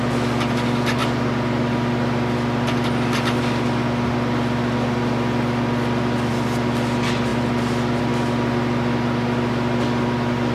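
Steady low machine hum of the workshop, with a few faint short scuffs and taps as a rag wipes around the open transmission case.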